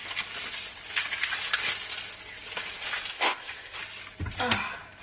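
A thin plastic rubbish bag rustling and crinkling as it is handled and shaken open, with small crackles throughout.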